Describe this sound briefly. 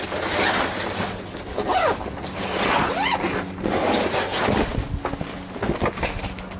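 Zips on a folding fabric dog crate being pulled along, in several separate strokes.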